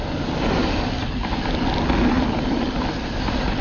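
Mountain bike riding fast down a dirt trail: wind rushing over the action camera's microphone, mixed with the tyres rolling over the dirt. The noise is steady and dense, heavy in the lows, with no breaks.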